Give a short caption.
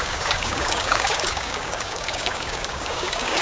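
Forest ambience.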